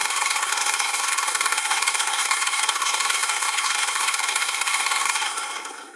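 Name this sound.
milling machine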